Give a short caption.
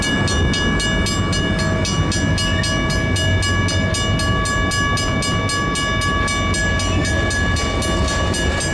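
Electromechanical railroad crossing bell ringing rapidly, its hammer striking the gong over and over, over the low rolling rumble of a passing passenger train.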